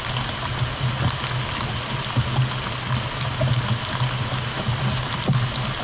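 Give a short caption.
Trail camera's own recording.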